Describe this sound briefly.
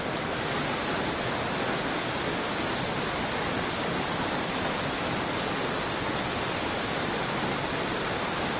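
River rapids: fast, churning whitewater making a steady, even rush.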